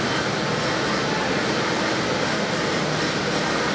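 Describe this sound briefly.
CNC router spindle milling a styrofoam block with a straight end mill, together with a dust-extraction vacuum drawing off the foam chips: a steady whirring machine noise with faint steady tones.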